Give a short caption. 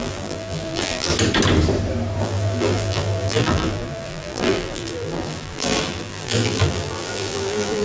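NAMI Lift platform lift travelling under hold-to-run control: a steady motor hum with scattered clicks and clunks as the platform moves in its enclosed shaft.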